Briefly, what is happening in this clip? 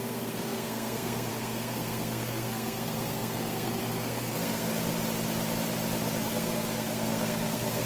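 Grain dryer running with a steady motor and fan hum made up of several low steady tones, as it dries barley seed.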